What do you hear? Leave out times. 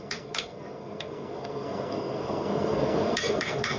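A small blacksmith's hammer taps red-hot steel over the anvil horn to open up and round the eye of a forged bottle opener.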